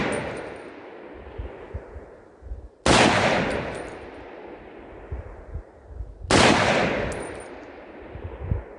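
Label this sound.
rifle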